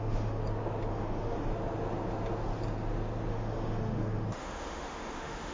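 Engine and road noise from inside a moving vehicle, a steady drone with a strong low hum. About four and a half seconds in it switches abruptly to a thinner, brighter engine and traffic noise.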